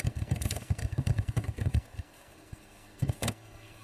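Computer keyboard typing: a quick run of key clicks for about two seconds as a layer name is typed, then two louder clicks a little after three seconds in.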